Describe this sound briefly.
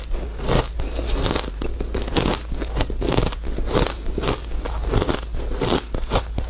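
Shaved ice being bitten and chewed by mouth.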